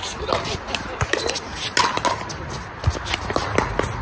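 Pickleball rally: paddles striking the hollow plastic ball with sharp pops, first about one every half second to second, then a quick run of four hits near the end as the players volley at the net.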